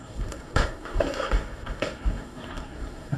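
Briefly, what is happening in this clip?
Light metallic clicks and clatter as the sheet-metal chassis and parts of a VW RNS510 car radio are handled.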